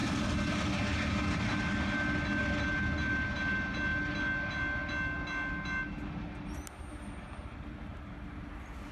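Low rumble of a passing Amtrak passenger train fading as it moves away, with the grade-crossing warning bell ringing steadily until it cuts off about six seconds in. A single clunk follows as the crossing gate begins to lift.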